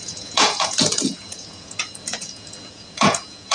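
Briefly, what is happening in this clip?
Baby potatoes and baby onions being pushed off a plate into thick salan gravy in a kadai.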